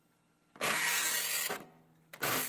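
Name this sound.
dot matrix printer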